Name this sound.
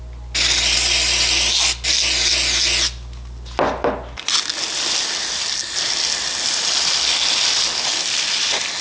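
water spray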